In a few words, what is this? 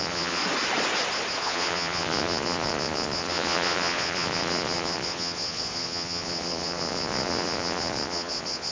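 waves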